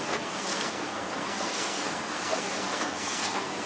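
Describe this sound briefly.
Small motor boat's engine running steadily under the rush of water along the hull, with wind buffeting the microphone and brief splashes now and then.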